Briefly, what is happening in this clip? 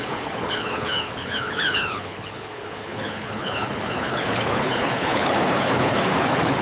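Ocean surf and wind: a steady rush of noise that swells and ebbs.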